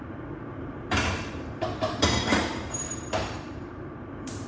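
Metal cookware clattering and scraping, a frying pan and pot being handled, with a brief high metallic ring in the middle and one last short clatter near the end, over a steady background hum.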